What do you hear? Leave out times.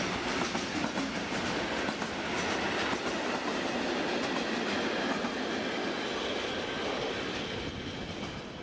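Wagons of an intermodal container freight train rolling past close by, wheels clacking over the rail joints in an uneven run of knocks.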